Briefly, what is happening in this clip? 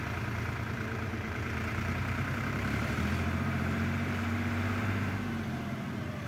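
Farmtrac 6037 tractor's diesel engine running under load as it tries to haul a soil-laden trolley with its rear wheel sunk in loose soil.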